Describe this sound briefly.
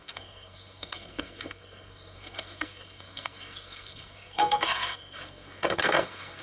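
Long wooden board being handled and laid on a wooden workbench.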